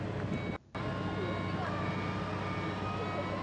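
Steady low mechanical hum from a wheelchair-lift van, broken by a brief drop-out about half a second in.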